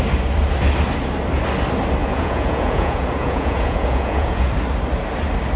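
Running noise of a subway train heard from inside the carriage: a steady low rumble under an even rushing hiss.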